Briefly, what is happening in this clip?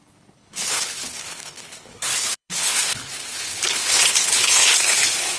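Peanut shells cracked open by hand, a few sharp cracks.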